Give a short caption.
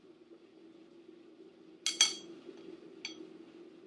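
Long wooden chopsticks stirring beaten egg in a porcelain bowl, with faint light ticks.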